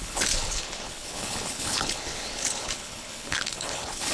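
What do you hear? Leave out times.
Shark Navigator vacuum drawing air through its crevice tool and wand with a steady hiss.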